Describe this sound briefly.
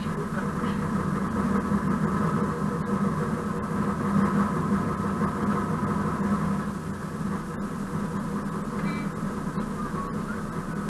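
ČKD class 742 diesel locomotive's engine running steadily while the locomotive is under way.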